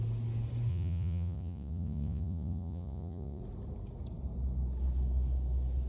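Low, steady rumble inside the cabin of a car with the engine running; its pitch drops about four and a half seconds in.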